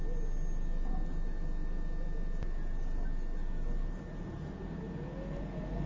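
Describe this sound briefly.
Interior noise of an Isuzu Novociti Life city bus driving: engine and drivetrain running.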